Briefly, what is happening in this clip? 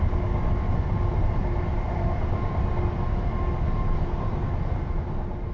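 Interior of a Class 376 Electrostar electric multiple unit running at speed: a steady low rumble of wheels on track with a whine of several steady tones from the traction equipment.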